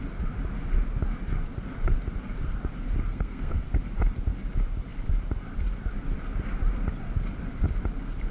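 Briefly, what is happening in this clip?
A horse's hooves beating steadily on grass as it is ridden across a field, with wind rumbling on the microphone.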